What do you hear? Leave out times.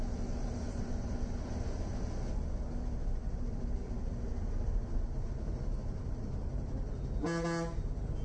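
City bus engine and road noise heard from inside at the front, running steadily while the bus drives.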